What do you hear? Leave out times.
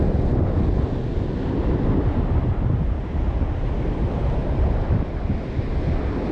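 Ocean surf breaking and washing over shoreline rocks in a steady, loud wash. Wind buffets the microphone.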